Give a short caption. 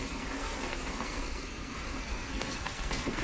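On-One Scandal hardtail mountain bike rolling over a dirt trail: steady tyre and drivetrain noise with scattered knocks and rattles from bumps, and a deep wind rumble on the action camera's foam-covered microphone.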